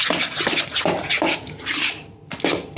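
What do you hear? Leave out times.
A metal spoon beating thick semolina-and-curd batter in a plastic bowl, mixing in baking soda.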